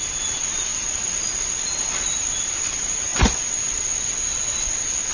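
Steady high-pitched drone of forest insects, with a single sharp knock about three seconds in.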